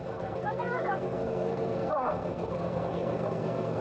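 Toyo Tires GR86 drift car's engine running at low, steady revs as the car rolls without drifting, its note briefly dipping about two seconds in.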